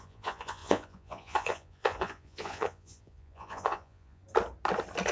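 Chalk scratching and tapping on a blackboard in short, irregular strokes as figures are written.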